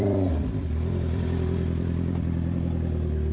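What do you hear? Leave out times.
Honda CB650R's 649 cc inline-four through a loud exhaust.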